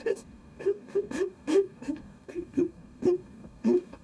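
A man sobbing in short, broken whimpering cries with catching breaths, about ten in a few seconds.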